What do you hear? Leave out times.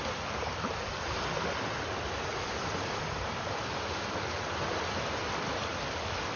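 Small waves of shallow surf washing in over flat wet sand.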